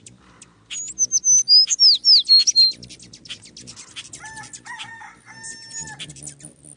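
Birdsong: a quick run of high, falling whistled notes in the first half, the loudest part. Then, around the middle, a rooster crows once in a long held call.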